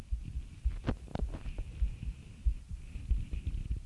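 Irregular low thuds and rumble close on the microphone, with two sharp clicks a little after half a second in, over a faint steady hiss.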